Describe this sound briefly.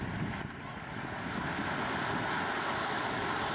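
Small waves washing in over a shallow sandy beach, with wind buffeting the microphone.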